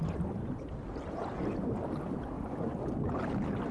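Steady, low underwater rushing of water, a dull hiss and rumble with no distinct events.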